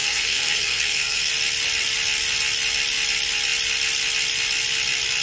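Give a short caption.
Novatec D042SB rear hub's three-pawl freehub ratcheting as the rear wheel coasts after a spin. The clicks run together into a steady buzz that slowly drops in pitch as the wheel slows. The hub has about 400 km of use.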